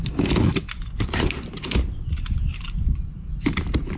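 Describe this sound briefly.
A cardboard parts box being opened by hand.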